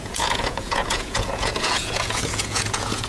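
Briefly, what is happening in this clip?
Cardboard and plastic tape-measure packaging being handled and taken apart.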